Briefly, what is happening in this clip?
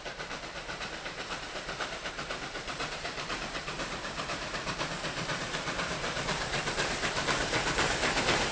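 Victorian Railways K-class 2-8-0 steam locomotive working hard as it approaches and passes.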